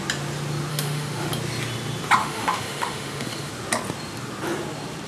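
Fork clinking against the side of a ceramic bowl while stirring thick batter: a scatter of irregular light clicks, the loudest about two seconds in.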